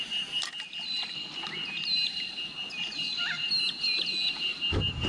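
Birds calling: a fast, evenly pulsed high trill that stops near the end, over repeated short whistled calls. A sharp click about half a second in, and a low knock near the end.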